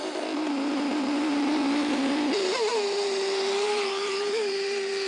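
Small RC boat engine running at high revs with a steady high-pitched note, its pitch stepping up sharply about halfway through and then holding.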